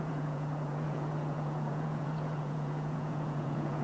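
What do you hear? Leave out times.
Distant steam locomotive, LMS Princess Royal class Pacific 6201 Princess Elizabeth, working its train up a steep main-line grade, heard as a steady drone.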